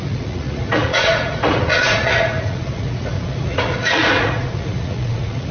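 Steel parts clanking together: a few light metallic knocks, then one louder clank about four seconds in that rings briefly, over a low steady hum.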